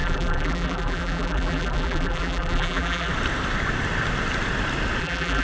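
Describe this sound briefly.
Fast creek water running and lapping against a plastic kayak's hull, with the soft dips and splashes of a double-bladed paddle.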